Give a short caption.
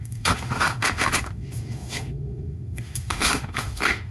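Stiff glossy oracle cards being handled one by one: irregular short clicks, snaps and slides of card against card and fingers.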